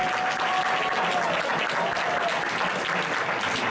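Congregation applauding steadily in response to the preacher, with one voice calling out in a long held cry over the first couple of seconds.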